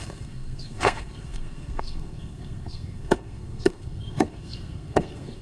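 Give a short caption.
Cleaver chopping through a lizard carcass on a wooden chopping block.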